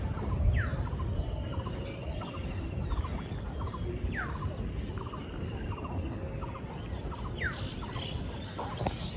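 Birds calling faintly: short whistles that fall sharply in pitch, repeated every few seconds, among small chirps and trills. The chirping grows busier near the end, over a low rumble.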